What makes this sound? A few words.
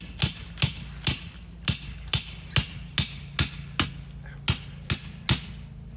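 hammer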